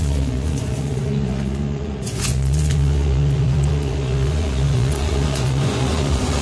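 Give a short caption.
A motor running steadily with a low, even hum, with a few short taps.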